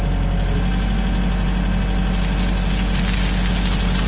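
Case CX145D excavator's diesel engine running steadily under hydraulic load as the arm swings and dumps a bucketful of soil. A hiss builds a little past two seconds in as the soil spills from the bucket.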